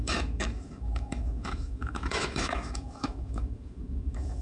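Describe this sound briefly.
Small cardboard toy medicine box handled in the fingers and set on a pink plastic toy shelf.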